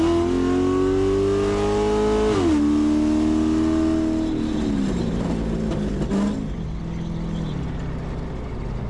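C6 Corvette's V8, with long-tube headers and a straight-piped exhaust, accelerating hard and loud. The engine note shoots up at the start and keeps climbing, drops sharply at an upshift after about two and a half seconds, then falls lower in several steps.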